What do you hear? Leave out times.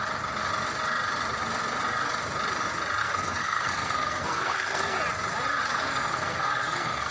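Diesel bus engine idling close by, a steady drone with a constant hum, with people's voices over it.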